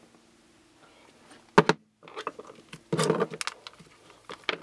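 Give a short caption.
Hands handling objects on a hard tabletop: scattered clicks, knocks and scrapes as things are picked up and set down.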